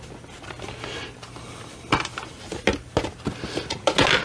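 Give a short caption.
Rummaging through small hardware in plastic parts boxes and cases: scattered sharp clicks and light rattling.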